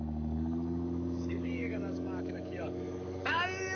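A sports car engine idling steadily, its idle rising slightly in pitch about a second in. A voice calls out near the end.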